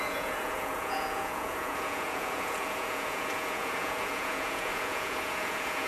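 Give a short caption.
Induction cooker running under a steel pan of water as it heats: a steady faint hum with scattered brief high pings.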